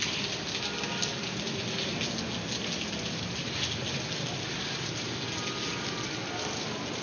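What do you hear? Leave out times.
Heavy rain pouring onto a paved courtyard and trees: a steady hiss with many sharp taps of drops.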